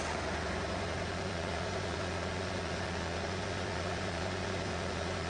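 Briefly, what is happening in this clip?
Truck's diesel engine idling with a steady low hum, heard from inside the cab.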